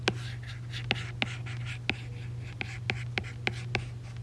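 Stylus tip tapping and sliding on a tablet's glass screen in quick short strokes, drawing fur. It makes a string of sharp clicks, a few a second, with soft scratching between, over a steady low hum.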